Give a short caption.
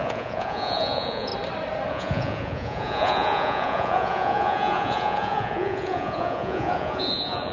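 Voices of players and spectators calling and shouting in a large echoing sports hall during an indoor volleyball rally. Sharp ball contacts and short high squeaks of shoes on the court floor come through the voices many times.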